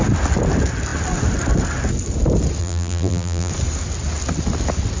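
Winter storm ambience: wind rumbling on the phone microphone over a steady hiss of falling precipitation, with a few short knocks or thuds.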